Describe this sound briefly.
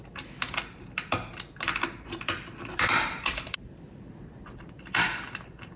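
Irregular sharp metallic clicks and knocks of small brass padlocks and keys being handled, clamped in a lockpicking vise and picked, with a few louder clacks among them.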